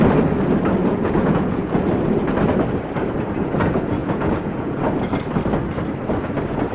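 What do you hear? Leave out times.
A heavy freight train passing.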